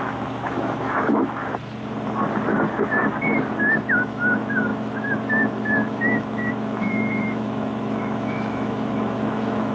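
Someone whistling a short tune over a steady engine hum, with a few knocks in the first seconds.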